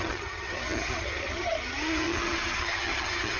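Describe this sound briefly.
Electric drill with a 1/8-inch bit running as it bores a hole down through the model railroad layout.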